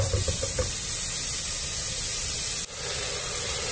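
Chopped onion and garlic sizzling steadily in olive oil in an aluminium pressure cooker while being stirred with a silicone spatula; the sizzle briefly drops out just before three seconds in.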